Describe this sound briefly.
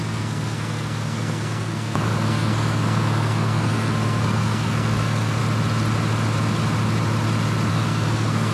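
International 686 tractor engine running steadily under load, driving a mounted New Idea corn picker through standing corn.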